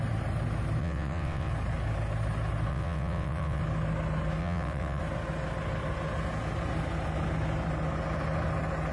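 Tracked hydraulic excavator's diesel engine running steadily at close range, a low even hum with no strikes or revving.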